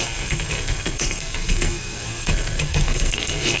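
Typing on a computer keyboard: a quick run of irregular key clicks as a couple of words are typed.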